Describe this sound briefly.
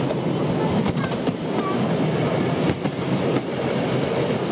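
Miniature railway passenger train running along the track, its wheels clattering on the rails with a steady rumble from the carriages.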